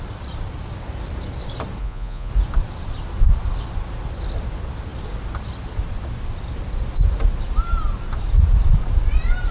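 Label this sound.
swing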